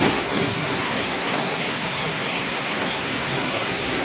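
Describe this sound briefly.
Heavy rain pouring steadily onto a flooded street: a constant hiss of rain and splashing water.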